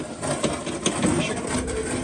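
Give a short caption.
Mixed feed sliding out of a tipped wheelbarrow into a barn feed trough: a dense, steady rustling and scraping that starts abruptly.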